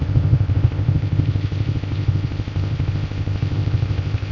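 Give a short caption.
Ducati Panigale 899's Superquadro V-twin engine idling steadily.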